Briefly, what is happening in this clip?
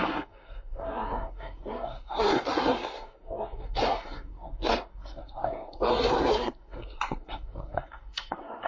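Instant noodles being slurped and chewed.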